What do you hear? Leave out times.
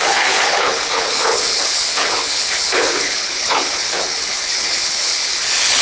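Steam crane hissing steam.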